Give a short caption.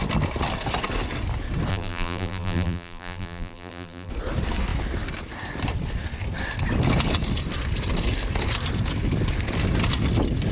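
Mountain bike descending a dirt singletrack: tyres on dirt and stones, with the bike rattling and clattering over bumps and wind rumbling on the microphone.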